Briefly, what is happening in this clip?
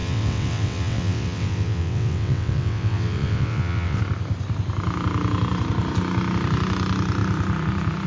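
A motorcycle engine idling steadily close by, a fast even low pulsing.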